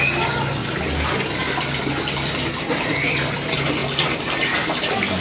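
Steady running, splashing water with a low hum under it, and two short rising chirps.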